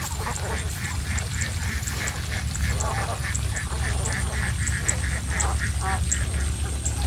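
A flock of domestic ducks quacking in a fast run of short, soft calls, several a second.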